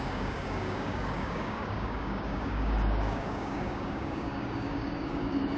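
Steady city-street traffic noise from passing vehicles, with a low rumble swelling about two and a half seconds in and a steady engine drone coming in near the end.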